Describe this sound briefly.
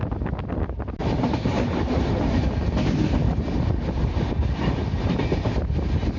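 Passenger train running at speed, heard from aboard: a steady rumble and rattle of the coach's wheels on the rails mixed with rushing air.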